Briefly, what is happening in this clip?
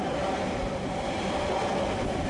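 Container wagons of a loaded binliner freight train passing close by: a steady, loud rumble and clatter of steel wheels on the rails.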